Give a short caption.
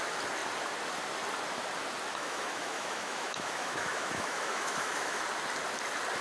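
Small creek water running steadily over rocks in a shallow riffle, a continuous babble.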